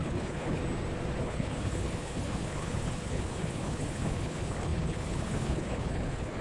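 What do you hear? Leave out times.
Steady machinery noise from a foundry pouring machine and its moulding line as molten metal is poured into a row of moulds.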